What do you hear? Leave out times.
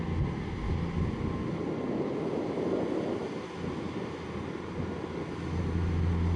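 Class 158 diesel multiple unit passing close by under power, a steady low diesel engine drone with wheel and rail noise.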